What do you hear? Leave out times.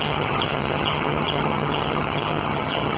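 Outdoor garden ambience.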